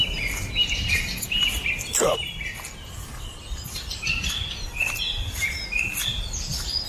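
Small songbirds chirping and calling in short, repeated high notes over a steady low rumble. About two seconds in comes one brief, loud sound that falls sharply in pitch.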